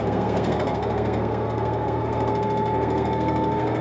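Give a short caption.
Inside a 2011 New Flyer D60LFR articulated bus at highway speed: the Cummins ISL diesel drones under loud road noise and rattling. A thin whine rises slowly in pitch as the bus gains speed.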